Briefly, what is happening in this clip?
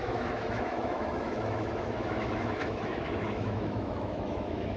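Helicopter flying low past.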